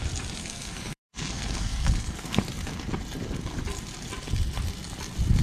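Pork sizzling on a steel griddle plate over a small wood stove, with the crackle of the burning wood and low rumbles of wind on the microphone. The sound drops out for a moment a little over half a second in.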